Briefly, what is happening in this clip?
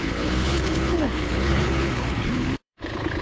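Enduro motorcycle engine running under load on a rough trail, revving up and down.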